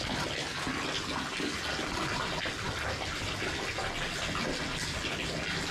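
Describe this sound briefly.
Water running and splashing steadily, like a tap pouring into a basin or tub.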